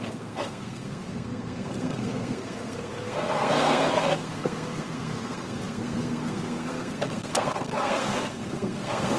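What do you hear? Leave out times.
Mazda Miata's four-cylinder engine revving up and down through an autocross run, heard from inside the cabin. Loud rushes of water spray from the tyres through standing water hit the car several times.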